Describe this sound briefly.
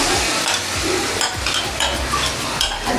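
Marinated prawns sizzling in a kadai while a spatula scrapes the rest out of a bowl and stirs, with several sharp clicks of the spatula against the bowl and pan.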